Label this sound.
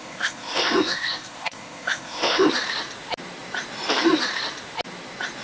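breathing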